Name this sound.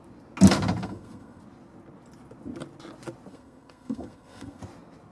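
door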